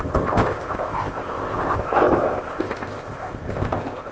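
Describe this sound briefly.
Wind buffeting the microphone over the rumble of a fat-tire electric bike's tyres rolling downhill on a rough sandy dirt trail, coasting with the motor eased off to save battery. The noise rises in a few louder jolts along the way.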